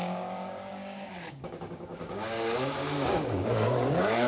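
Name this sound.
car engine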